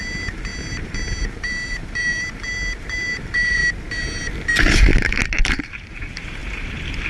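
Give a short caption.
Paraglider variometer beeping rapidly, its pitch drifting up and down, the climb signal while circling in a thermal.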